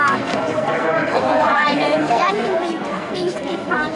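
Several people talking at once, their voices overlapping in chatter, with no words clearly made out.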